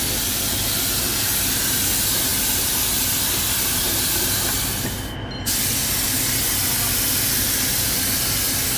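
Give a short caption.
Paint spray gun hissing as sand-coloured paint is sprayed onto a tank's hull, over a steady running engine.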